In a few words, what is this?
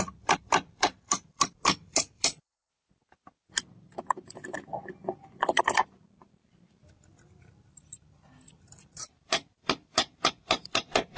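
hand tool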